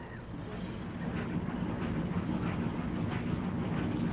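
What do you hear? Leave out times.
Tugboat diesel engine running steadily.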